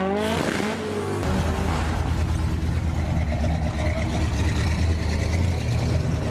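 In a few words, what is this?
car engine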